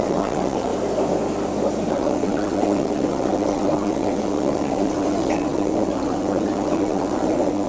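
Aquarium pump or filter running: a steady burble of moving water under a constant low hum.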